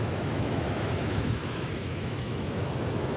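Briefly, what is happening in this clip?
Sea surf breaking and washing against a rocky shore, a steady low rush, with wind buffeting the microphone.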